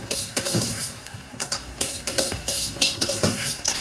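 Food frying in oil in a metal kadai, sizzling, while a spatula scrapes and knocks against the pan in quick irregular strokes.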